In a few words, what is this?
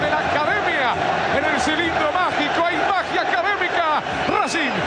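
commentator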